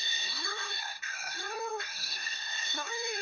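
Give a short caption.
Sound box in a plush chipmunk toy, squeezed to make it 'cry', playing a loud recorded animal call.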